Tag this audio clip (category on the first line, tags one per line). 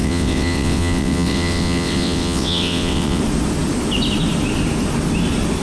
Soundscapes > Nature
Dendrophone
weather-data
alice-holt-forest
phenological-recording
data-to-sound
nature
sound-installation
modified-soundscape
raspberry-pi
field-recording
soundscape
artistic-intervention
natural-soundscape